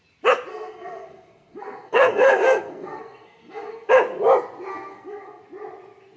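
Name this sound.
dog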